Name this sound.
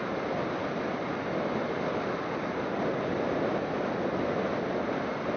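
motorcycle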